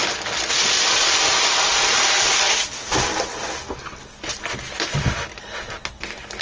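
Tissue paper rustling and crinkling as it is pulled off a paper-wrapped package, for about three seconds. Then lighter handling: scattered clicks and knocks on a hard tabletop, with a sharp click about five seconds in.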